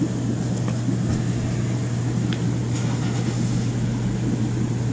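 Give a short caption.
Steady low hum over an even rumbling drone, the sound of a fish store's aquarium pumps and filtration running continuously.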